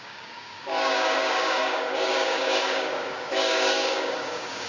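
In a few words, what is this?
train horn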